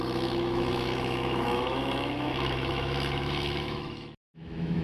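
Sports car engines driving away up a hill, a steady engine note with a slight rise in pitch midway. The sound fades out and drops to silence about four seconds in, then a car engine is heard running steadily again just after.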